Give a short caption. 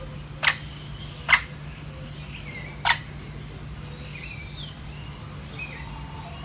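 Aviary birds chirping over a steady low hum.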